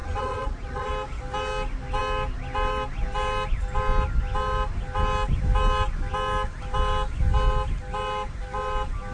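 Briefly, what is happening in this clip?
A SpaceX Starship prototype exploding.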